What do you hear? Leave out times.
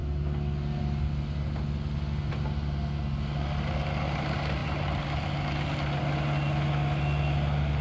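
2017 Takeuchi TB240 mini excavator's diesel engine running under hydraulic load as the machine swings and works its arm, the engine note shifting as the load changes.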